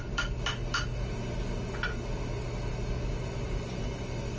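Hand hammer striking a red-hot steel knife blade on an anvil while the blade bevels are being forged: four quick ringing blows in the first second, about three a second, then one lighter blow about two seconds in. A steady low hum runs underneath.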